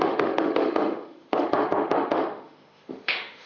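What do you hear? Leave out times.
Rubber mallet tapping rapidly on a porcelain floor tile in five quick runs, bedding the freshly laid tile down into the mortar because it sits higher than its neighbours.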